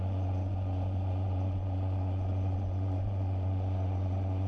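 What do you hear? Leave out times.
Motorcycle engine running at a steady cruising speed, a constant low drone.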